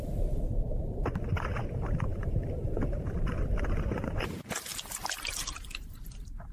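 A tomato landing on asphalt with a few light taps, then bursting about four and a half seconds in with a wet splatter of juice and pulp, over a steady low rumble.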